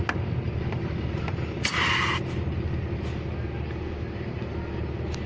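Tata 407 truck engine idling steadily. About two seconds in comes a short hiss of air as the vacuum hose with its check valve is pulled off the brake booster, with a few light clicks from the fitting.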